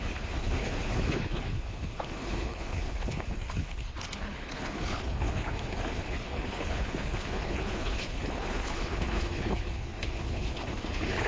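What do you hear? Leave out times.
Wind buffeting the camera microphone as a Radon Deft electric mountain bike rolls down a leaf-covered dirt singletrack, with steady tyre noise and occasional knocks and rattles from the bike over bumps.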